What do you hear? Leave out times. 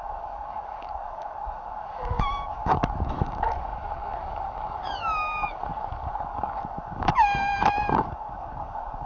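A grass-blade whistle: a blade of grass stretched between the thumbs and blown through cupped hands, giving a few short, shrill squeals.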